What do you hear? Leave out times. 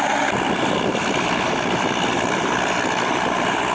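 Massey Ferguson tractor's diesel engine running under load, its pitch wandering up and down.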